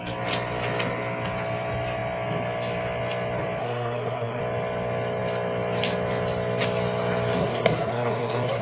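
Steady electrical hum made of several fixed tones, coming in suddenly as a microphone opens on a video call, with a few faint clicks scattered through it.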